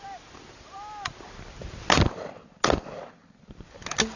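Shotgun shots at driven game birds: a loud shot about two seconds in, a second less than a second later, then two fainter shots close together near the end.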